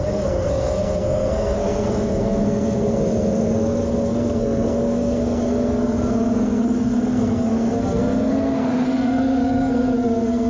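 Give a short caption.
Racing quadcopter's brushless motors and 5-inch propellers whining in flight.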